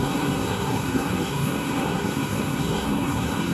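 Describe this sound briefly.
Gas brazing torch flame burning with a steady, even rushing noise as it heats and brazes a copper tube joint on a refrigerator compressor.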